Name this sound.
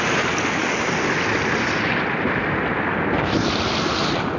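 stream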